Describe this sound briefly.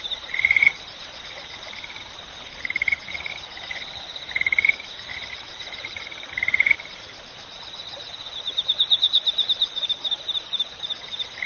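Frogs and insects calling together.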